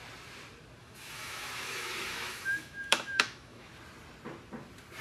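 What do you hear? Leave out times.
Clay being worked with hands and tools: rubbing and scraping noise.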